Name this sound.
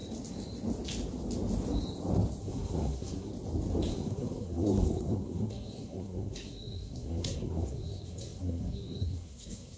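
thunder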